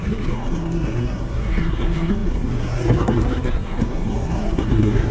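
Wind buffeting the microphone over water slapping against a small boat's hull, a dense steady rush with a couple of brief louder bumps.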